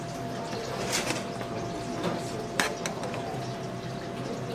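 A metal ladle clinking and scraping against a nonstick frying pan full of hot tteokbokki sauce, with a few sharp clinks over a steady kitchen background.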